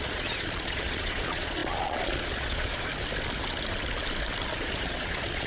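Shallow stream running over rocks: a steady trickling of water, with a brief knock about one and a half seconds in.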